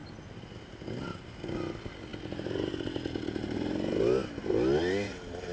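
Trials motorcycle engine revving in short bursts as it is ridden over rocks, growing louder as it comes closer. The revs rise sharply twice near the end.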